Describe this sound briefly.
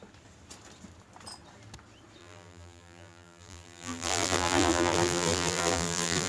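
Domestic pigeons cooing in a low, warbling murmur. It is broken by two spells of loud rustling noise.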